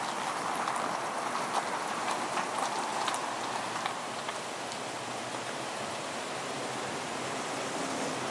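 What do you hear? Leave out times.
Steady road and wind noise from a car rolling slowly up to an intersection and stopping, picked up by a camera on the car's roof.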